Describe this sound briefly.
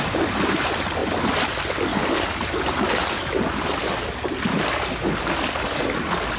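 Legs wading through shallow, muddy water, with irregular splashing and sloshing at each step.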